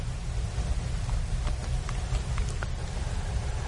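Steady rushing background noise with a strong low rumble and a few faint ticks.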